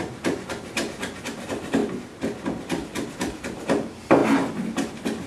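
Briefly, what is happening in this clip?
A chef's knife chopping garlic on a wooden cutting board: a fast run of light taps.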